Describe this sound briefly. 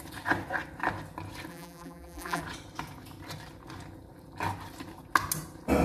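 Fish gravy simmering in a non-stick wok while a spatula stirs and turns the fish heads.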